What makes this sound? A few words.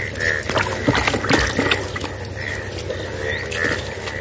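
frog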